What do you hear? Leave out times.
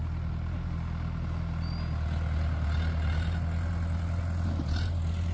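Diesel farm tractor engine running steadily as it tows a trailed mud-mixing machine, with a low, even hum.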